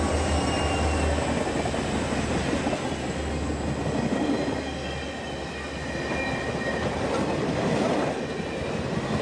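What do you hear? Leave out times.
Rocky Mountaineer passenger train's diesel locomotives coming out of a tunnel.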